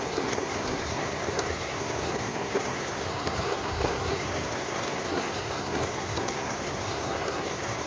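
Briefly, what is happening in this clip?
Steady rain falling: an even hiss dotted with many small drop ticks.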